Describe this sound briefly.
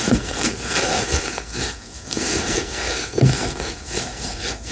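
Rustling on a forest floor.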